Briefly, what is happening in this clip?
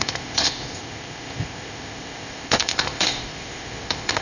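Computer keyboard being typed on.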